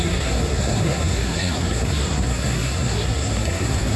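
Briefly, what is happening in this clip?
Jet engines of a Boeing 737-700 airliner on approach, a distant low rumble that grows gradually louder as the plane nears. Birds chirp briefly now and then.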